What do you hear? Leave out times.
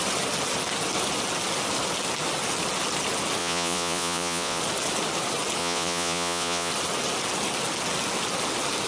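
Steady rain falling, an even hiss with a few individual drops ticking now and then.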